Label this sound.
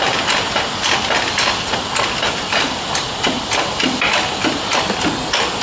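hydraulic jack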